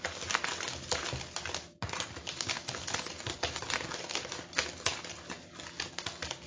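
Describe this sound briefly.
Whisk stirring dry flour mix in a plastic bowl: a fast, irregular run of scratchy ticks and swishes as the wires scrape through the flour and knock the bowl.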